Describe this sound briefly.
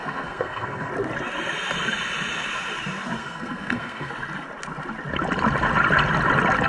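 A scuba diver breathing through a regulator underwater.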